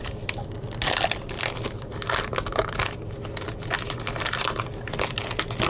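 Foil wrapper of a 2020 Leaf Draft football card pack being torn open and crinkled by hand: an irregular run of crackling and tearing with a few louder rips.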